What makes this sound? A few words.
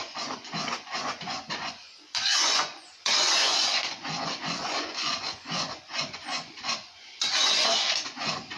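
spoon scraping pot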